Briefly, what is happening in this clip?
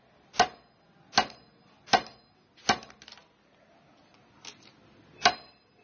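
Nylon tactical belt clip for a knife sheath snapped shut again and again by hand.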